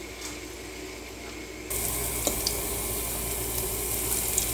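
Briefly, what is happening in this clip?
Urad dal batter rounds shallow-frying in oil in a nonstick pan: a steady sizzle with scattered crackles.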